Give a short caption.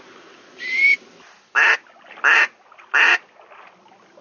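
Waterfowl calling, most likely the hunters' duck calls: runs of loud, quick quacks with short rising whistled notes in between.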